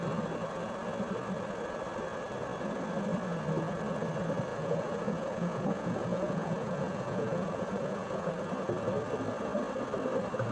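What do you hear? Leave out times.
Steady mechanical hum and hiss, heard underwater through the camera.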